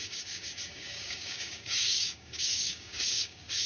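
A bare hand rubbing over a sheet of paper freshly glued down with a glue stick, smoothing it and wiping off glue: quick short strokes at first, then four or five longer, louder sweeps in the second half.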